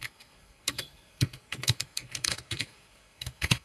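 Typing on a computer keyboard: quick, irregular keystrokes in short runs, with a brief pause about three seconds in before a last few keys.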